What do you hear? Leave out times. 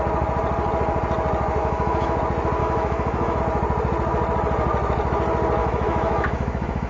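Small engine of a homemade garden tractor running steadily.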